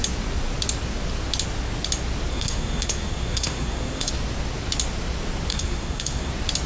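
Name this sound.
keyboard click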